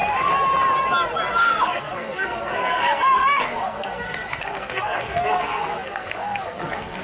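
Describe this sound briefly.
Players and spectators shouting and calling across the soccer field during open play.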